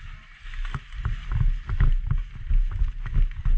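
Footsteps of someone running on a muddy dirt path, about two to three a second, with wind rumbling on the camera's microphone.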